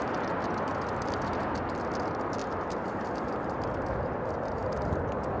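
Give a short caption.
Steady outdoor city background hum with light, irregular ticks and clicks scattered over it.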